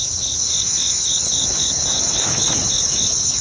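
Insects calling: a steady high-pitched trill with a pulsing chirp beating about four times a second, cutting in abruptly just after the start.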